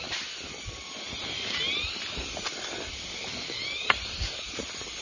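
Forest ambience: a steady high hiss with a few short rising chirps, and a single sharp click about four seconds in.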